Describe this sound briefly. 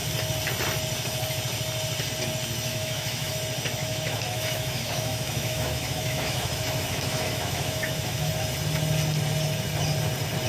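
Electric arc welding on a motorcycle exhaust muffler: a steady crackling hiss over a low hum and a steady high tone.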